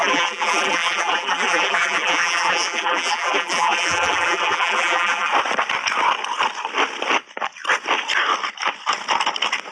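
A person crunching and chewing mouthfuls of shaved ice, close-miked: dense, continuous cracking crunches, thinning to separate crunches from about seven seconds in.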